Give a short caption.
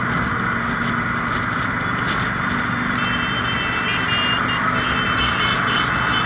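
A mass of motorcycles running at crawling pace, heard faintly as a steady drone.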